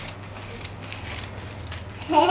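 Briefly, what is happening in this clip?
Scissors cutting into a plastic balloon packet, with soft scattered snips and crinkles.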